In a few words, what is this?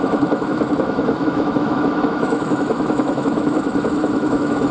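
milling machine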